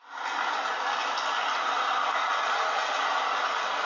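Steady din of ferry-port traffic and engines, fading in over the first half second, with a few faint ticks.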